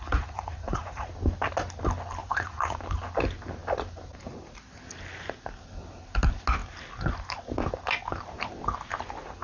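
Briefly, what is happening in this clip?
Close-miked biting and chewing of a Lindt white chocolate bunny: irregular sharp snaps and clicks as the chocolate is bitten and chewed.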